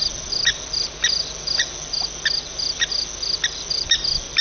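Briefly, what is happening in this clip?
Night insect chorus.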